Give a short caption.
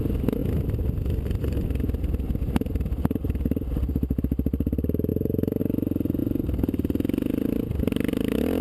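Honda XR600's single-cylinder four-stroke engine running under way at riding speed, its note shifting up and down a little several times as the throttle changes.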